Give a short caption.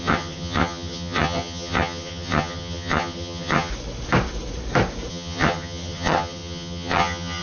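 Kitchen knife chopping vegetables on a cutting board.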